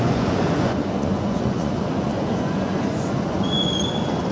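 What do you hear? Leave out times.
Red Canal Street streetcars running on their rails, with a continuous rumble of wheels and motors.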